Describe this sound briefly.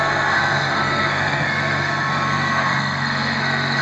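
Compact tractor engine running steadily at working speed while the tractor grades loose soil with its front-loader bucket.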